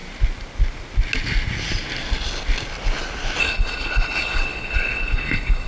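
Wind buffeting a helmet-mounted action camera's microphone during a fast ski descent, with a steady hiss of skis running through snow. A sharp click about a second in, and a smaller one near the end.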